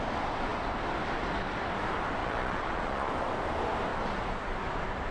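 Airbus A330-243's twin Rolls-Royce Trent 700 turbofans running at taxi power, a steady jet roar that grows a little stronger midway as the airliner passes close by.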